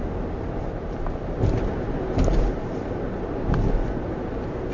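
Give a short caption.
Cabin road noise of a Lexus RX 450h hybrid SUV driving at speed: a steady low rumble of tyres on the road.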